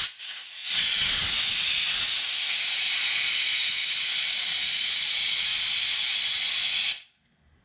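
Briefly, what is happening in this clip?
Aerosol carburetor cleaner sprayed in several short hisses through a straw into a carburetor's venturi tube.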